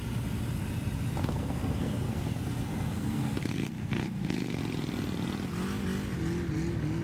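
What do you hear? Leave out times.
Many motorcycle engines in a slow group ride.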